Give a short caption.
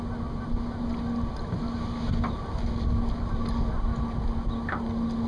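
Outdoor boat ambience with wind rumbling on the microphone over a steady low hum, broken by a few short knocks and clicks as a fishing rod and line are handled in a small aluminium boat.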